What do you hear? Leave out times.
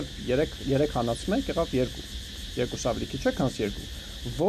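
A steady, high insect chorus, like crickets, runs throughout. A man's voice speaks over it in short phrases.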